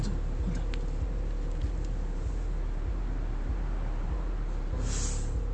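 A car close by, its engine and tyres making a steady noise, with a brief hiss about five seconds in.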